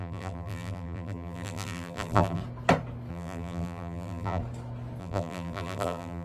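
Cardboard packaging and plastic mirror parts handled while a makeup mirror is unpacked: two sharp knocks a little after two seconds in, then a few lighter taps, over a steady low hum.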